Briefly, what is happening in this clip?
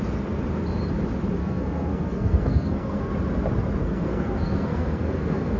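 Heavy construction machinery's diesel engine running with a steady low rumble.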